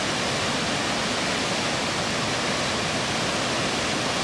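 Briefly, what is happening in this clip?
Sekinoo Falls, a broad waterfall of several strands, pouring into its plunge pool: a loud, steady, even rush of falling water.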